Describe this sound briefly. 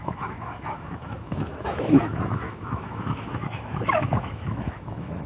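Dogs in a pack at rough play, giving several short vocal sounds.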